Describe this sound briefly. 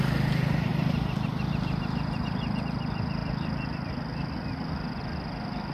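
Low rumble of an express passenger train running on the rails, fading slowly as the train moves away down the track.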